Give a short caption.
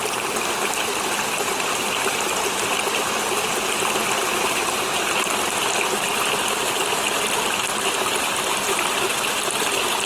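Water pouring steadily from an inlet into a pond, splashing onto the surface in a continuous stream.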